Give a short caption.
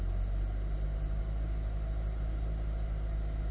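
C8 Corvette's 6.2-litre V8 idling while the car creeps along in first gear at walking pace, a steady low rumble heard from inside the cabin.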